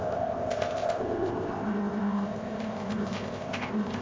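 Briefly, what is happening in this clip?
Lada 2108 rally car's four-cylinder petrol engine heard from inside the cabin, held at high revs under hard acceleration.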